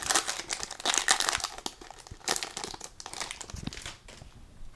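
Foil wrapper of a hockey card pack crinkling and tearing as it is ripped open and peeled back, in several bursts that die away near the end.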